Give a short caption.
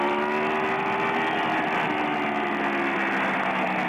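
BMW S1000R inline-four engine lapping a racetrack.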